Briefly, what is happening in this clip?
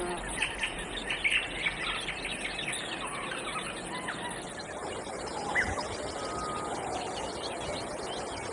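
Birds chirping and calling over a steady natural background.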